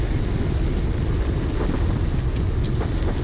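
Steady wind rumble over the action camera's microphone while riding a gravel bike, mixed with tyre and road noise from rough, broken asphalt and a few faint knocks.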